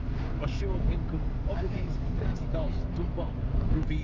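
A car's steady low road rumble and engine noise, heard inside the cabin while it drives on a concrete bridge deck, with indistinct voices talking over it.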